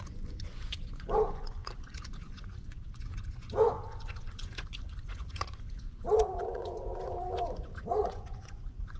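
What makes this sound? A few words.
dog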